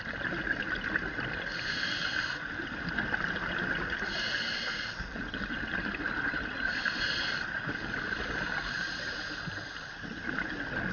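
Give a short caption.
Scuba diving underwater, heard through a regulator.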